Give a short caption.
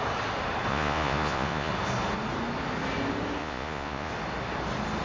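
Steady, loud road vehicle and traffic noise.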